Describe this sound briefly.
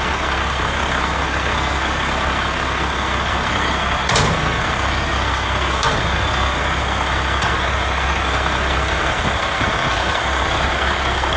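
Ford L8000 spray truck's diesel engine idling steadily, with a few sharp clunks while its spray booms are raised.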